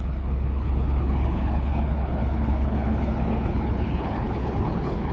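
Large bus engine running close by as it passes on the road, a steady deep rumble over general street traffic noise.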